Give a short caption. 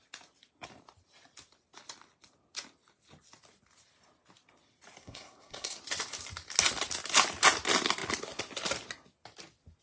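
Light, scattered clicks and taps as trading cards and packs are handled.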